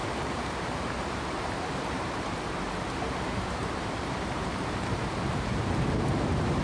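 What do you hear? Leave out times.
Steady, even rainfall hissing.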